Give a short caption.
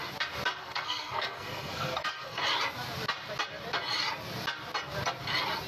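Steel spatulas clattering rapidly against a large iron tawa griddle as fried fish is chopped and tossed.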